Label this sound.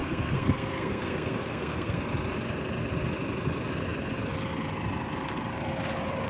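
truck engine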